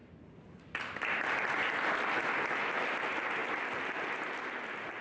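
Audience applauding, breaking out suddenly about a second in and going on as a dense, steady clapping.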